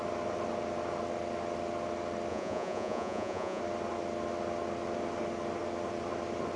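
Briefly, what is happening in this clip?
Steady running noise of the Seibu limited express 'Koedo' train heard inside the passenger car, with a steady motor whine over the rumble of the wheels.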